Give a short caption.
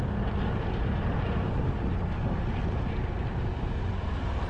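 Steady road traffic noise heard from a vehicle moving through city streets: engine and tyre rumble from close buses and traffic.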